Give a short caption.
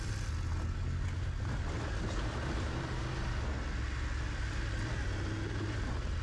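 BMW adventure motorcycle engine running, heard through an onboard microphone, its pitch rising a couple of times as the throttle opens, under a heavy low wind rumble.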